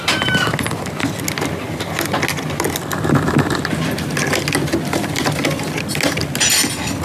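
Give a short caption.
Small scattered clicks, taps and scrapes of hands and a small tool handling the internal parts of an opened MacBook: the wireless card, antenna cable and other components.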